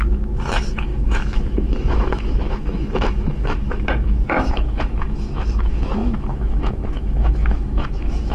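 Close-miked chewing and crunching of food, bites of crisp raw cucumber among them: irregular crunches with wet chewing, one crunch louder about four and a half seconds in.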